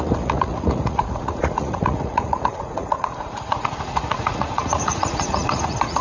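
A ridden mare's hooves clip-clopping on a wet paved road at a brisk gait: a quick, even run of sharp knocks, several a second.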